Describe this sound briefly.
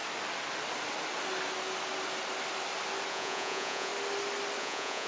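Trevi Fountain's water cascading over its rock ledges into the basin: a steady, even rush of falling water.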